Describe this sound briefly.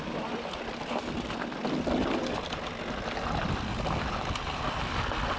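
Wind buffeting the camera microphone while an electric mountain bike rolls over a rocky dirt singletrack, with a steady rumble and many small knocks and rattles from the bike over rocks and ruts.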